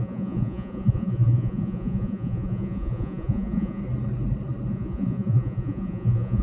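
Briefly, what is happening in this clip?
Steady low rumble of distant city road traffic heard from indoors through a closed window, with a constant low hum underneath.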